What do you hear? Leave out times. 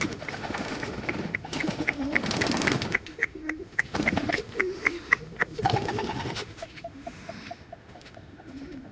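Domestic pigeons cooing in low tones while feeding.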